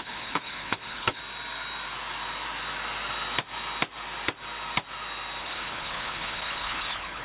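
Dyson V7 Motorhead stick vacuum's motor running with a steady high whine, broken by about eight sharp knocks as the unit is thumped to shake dust loose from the cyclone. Near the end the motor stops and its whine falls away as it spins down.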